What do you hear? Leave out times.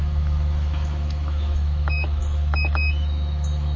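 Steady low hum of a multirotor drone's propellers in flight.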